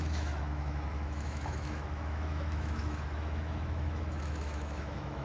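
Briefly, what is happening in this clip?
Steady low engine drone of machinery running on a construction site, with an uneven hiss coming and going on top.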